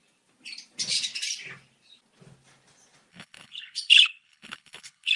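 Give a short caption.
Budgerigar calling: after a brief pause, a short burst of chatter.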